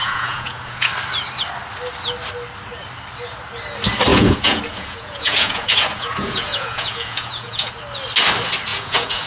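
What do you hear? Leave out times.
Scattered clicks and knocks from the metal nesting-box door and its latch on a chicken house being worked and opened, with straw rustling as it is pulled out by hand.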